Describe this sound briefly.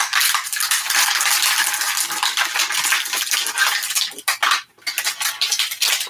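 Clear plastic toy packaging crinkling and crackling as it is handled and worked open.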